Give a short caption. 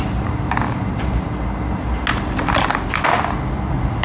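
A Bengal cat scuffling and clawing in a cardboard scratcher bowl: scattered light clicks.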